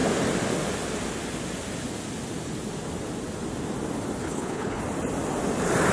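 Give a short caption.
Sea waves breaking and washing up a pebble beach, the surf swelling and easing in about four surges.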